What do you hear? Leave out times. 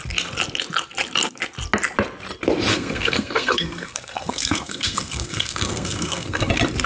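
Close-miked wet chewing and slurping of noodles in spicy soup: dense, irregular smacks and clicks of the mouth.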